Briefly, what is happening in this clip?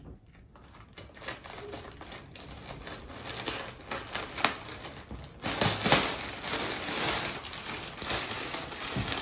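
Plastic packaging crinkling and rustling as a plastic courier mailer is opened and a saree in a clear plastic bag is taken out.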